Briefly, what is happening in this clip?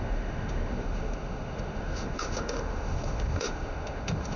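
Scattered sharp metallic clicks and knocks from crew climbing onto and working on a parked Mi-24-type attack helicopter with its engines off, over a low steady background.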